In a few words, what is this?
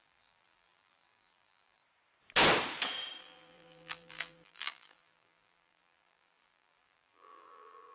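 rifle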